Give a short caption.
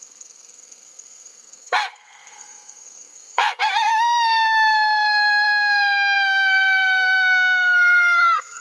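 Two-reed Pup Howler coyote call blown by mouth.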